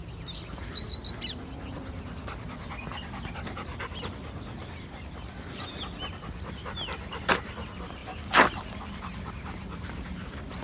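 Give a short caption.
Many wild birds chirping in short, high calls, over a steady low rumble of movement.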